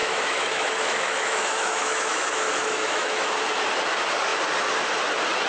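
South West Trains electric multiple unit moving along the platform: a steady rush of wheel and rail noise with a faint steady hum underneath.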